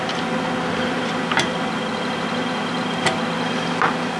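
A few light clicks, about four, the last two near the end the loudest, from fingers handling a knurled metal knob on the end of a CNC3018 lead screw. A faint steady hum sits under them.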